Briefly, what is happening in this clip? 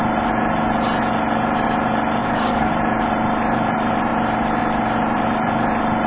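A steady mechanical hum made of several held tones, unchanging in level and pitch.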